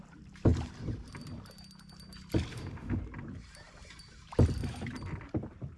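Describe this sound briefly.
A small boat being paddled through the water.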